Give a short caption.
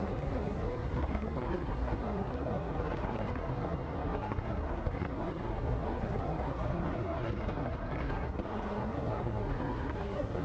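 Wind rushing hard over the onboard camera's microphone of a HobbyKing SkyEye FPV plane in flight.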